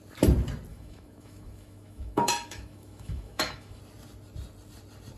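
Wooden spatula knocking against a large metal cooking pot while turning over rice, a few sharp knocks with the loudest about half a second in.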